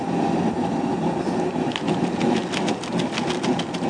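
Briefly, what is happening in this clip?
A propane burner running steadily under a kettle of wort at a rolling boil, with scattered crackling from the boil as hops go in.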